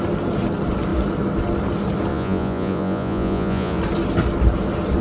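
Chicken liver adobo simmering in a frying pan: a steady, quiet bubbling hiss with a few faint pops.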